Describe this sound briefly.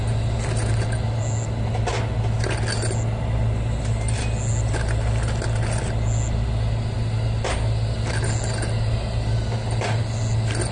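Hex-head roofing screws clinking against each other and a steel wire-mesh screen as they settle point-down into its holes: scattered, irregular metallic clicks and jingles, with a few sharper ones, over a steady low hum.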